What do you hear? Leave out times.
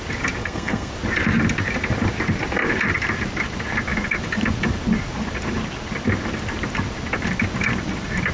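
Irregular light clicking and tapping, muffled through an underwater camera housing: crabs picking at a bait cage and crawling over a crab trap's wire mesh. A few sharper ticks stand out among the steady scrabble.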